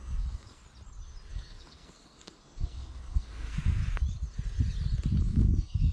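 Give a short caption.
Low, uneven rumble of wind on the microphone with some handling rustle.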